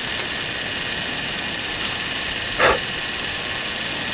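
Insects chirring in a steady, high, even drone, with one brief louder sound about three seconds in.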